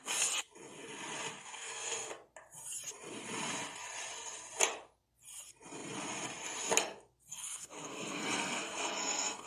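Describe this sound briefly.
Kinetic sand being dug into with a metal fork and sliced with knives: soft gritty crunches and scrapes as the packed sand cuts and crumbles.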